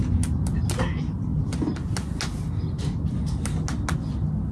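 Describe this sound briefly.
Many light, irregular clicks and taps over a steady low rumble, as hands meet in a game of rock, paper, scissors with tortilla wraps held between them.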